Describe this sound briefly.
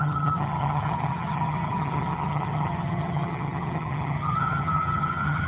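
Food processor motor running, chopping and blending wild mallow greens and chickpeas into a paste, with a whine that wavers in pitch as the load shifts.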